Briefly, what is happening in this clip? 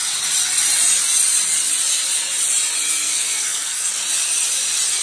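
Steel fabrication work on excavator buckets: a continuous harsh hiss and rasp from metalworking tools that swells and dips.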